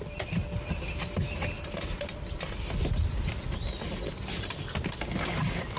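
Plastic interior trim on a BMW F11 being pulled loose by hand: scattered small clicks and taps of plastic.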